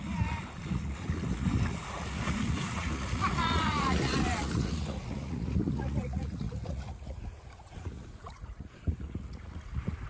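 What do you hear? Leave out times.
Wind buffeting the microphone and water washing around a small sailboat on choppy water.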